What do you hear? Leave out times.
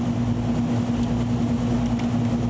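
Steady machine hum: a deep, even drone at the pitch of mains hum, running unchanged. A few faint small clicks come from hands working the wires and terminals of an air-conditioner run capacitor.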